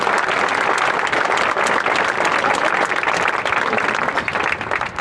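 Crowd applauding after a placement is announced: dense clapping that thins out and fades near the end.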